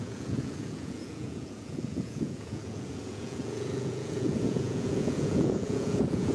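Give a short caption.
Small motorcycle running while being ridden along a lane, with wind rumbling on the microphone.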